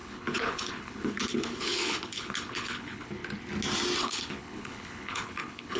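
Rotary cutter blade rolling through cotton fabric along the edge of a plastic Tri-Rec ruler on a cutting mat: two cutting strokes about two seconds apart, with clicks and taps from the ruler being set down and shifted.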